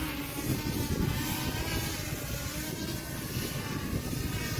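Holy Stone HS720E quadcopter's propellers whining steadily as the drone comes down low over the water to land, with gusty wind buffeting the microphone.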